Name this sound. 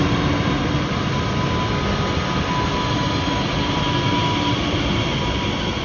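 electric train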